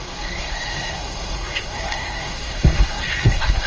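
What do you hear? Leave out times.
Choppy water lapping and slapping against the hull of a small craft, with frequent short knocks over a low rumble.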